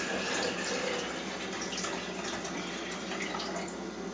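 Water pouring in a steady stream from a plastic pitcher into the water reservoir of a Mr. Coffee tea maker; the stream thins a little near the end.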